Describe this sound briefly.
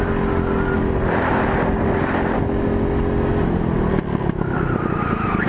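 Briggs & Stratton LO206 four-stroke kart engine running at racing speed. Its pitch climbs slowly along the straights and drops several times as it comes off the throttle for corners.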